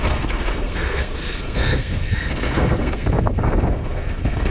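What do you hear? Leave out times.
Wind buffeting the camera microphone and a downhill mountain bike running fast over a rough dirt trail, its tyres rumbling over dirt and leaves and the bike rattling over bumps. A few short high squeals sound now and then.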